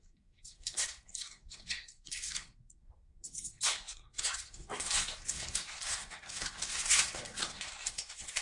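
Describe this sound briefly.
Crinkling and crackling of a trading card pack's wrapper being torn open, with the cards being handled.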